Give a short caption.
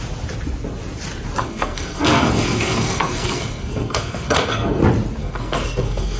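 Rustling of grass with scattered sharp clicks and knocks on wooden pallet boards, as goats pull at and chew the grass in their pen.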